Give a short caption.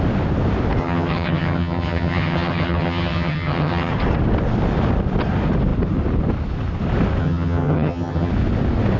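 Loud, steady rush of wind across the microphone of a camera carried on a moving road bicycle.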